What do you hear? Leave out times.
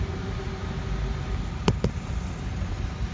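N scale model passenger train running on the track: a faint high motor whine that swells as it passes close, over a low rumble.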